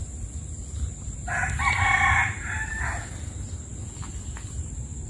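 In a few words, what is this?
rooster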